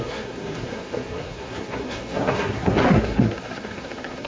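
Tabby cat jumping and scrambling on sofa cushions: soft pattering of paws and a few thumps, the loudest about three seconds in.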